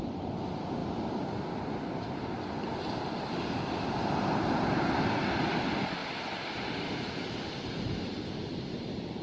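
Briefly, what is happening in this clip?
Gulf of Mexico surf, larger than usual with storm swell from a passing hurricane, breaking and washing up a sandy beach.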